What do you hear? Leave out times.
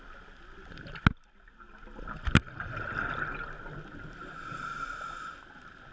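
Muffled underwater sound through a camera housing: a scuba diver's regulator breathing in slow cycles, hissing inhales alternating with rumbling exhaled bubbles, over a steady hum.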